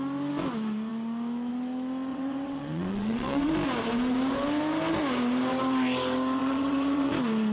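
Mercedes-AMG C43's twin-turbo V6 through an Fi valved aftermarket exhaust, accelerating away through the gears. The engine note climbs and drops back at each upshift, with a short crack at the shifts about half a second in and near the end.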